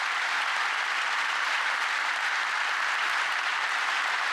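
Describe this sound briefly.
A large audience applauding, a dense, steady clapping that holds at the same level throughout.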